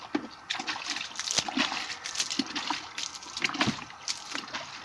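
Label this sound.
water splashing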